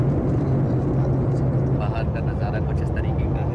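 Steady, loud drone of a jet airliner's engines in flight, heard from inside the cabin at a window seat, with a low hum under it. From about halfway in, a faint voice can be heard over the drone.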